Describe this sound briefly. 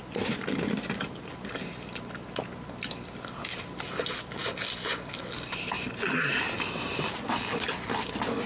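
A person chewing food with many small crunches and clicks.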